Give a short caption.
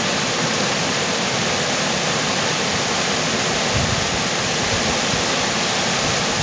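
Whitewater rapids rushing over boulders in a mountain river, a steady loud hiss.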